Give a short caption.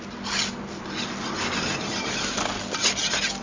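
Utensils scraping and clicking against a flat round jianbing griddle while a crepe is sauced, folded and rolled. There are several sharp knocks and stretches of rubbing and rustling.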